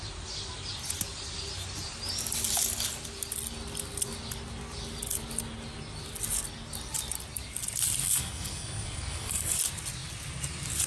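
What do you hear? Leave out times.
Kitchen knife cutting onion on a wooden board: sharp knocks and crisp cuts at uneven intervals over a steady low background rumble.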